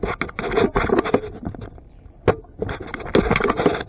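Dry brush and twigs crackling and scraping against a player and his gear in two stretches, with one sharp snap about two and a half seconds in.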